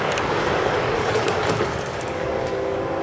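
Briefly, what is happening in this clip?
A road vehicle passing close by.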